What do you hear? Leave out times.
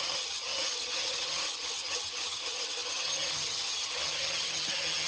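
A few light clicks and taps.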